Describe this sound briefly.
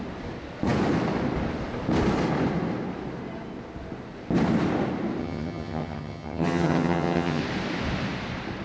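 Aerial firework shells bursting overhead.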